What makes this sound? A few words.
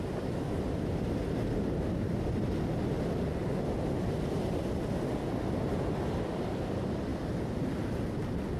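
ocean waves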